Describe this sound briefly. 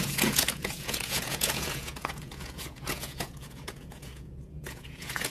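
Kitchen scissors cutting dry, brittle rice paper sheets into small pieces, with the sheets crackling and rustling as they are cut and handled.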